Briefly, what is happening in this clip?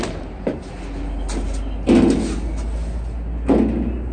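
The hard plastic inner tailgate cover of a Ford Ranger being carried off and set down.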